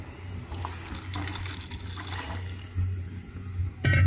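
Water boiling hard in a steel saucepan with whole spices for tea, a steady bubbling hiss over a low hum. There is a brief louder metallic clatter near the end.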